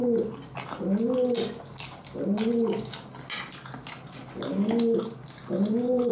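A man humming a short closed-mouth "mmm" while chewing, each hum rising and falling in pitch, about once a second with a pause midway. Wet smacking clicks of chewing come between the hums.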